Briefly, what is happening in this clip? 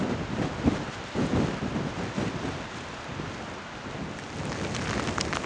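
Wind and rain: gusty wind on the microphone over a steady rain hiss.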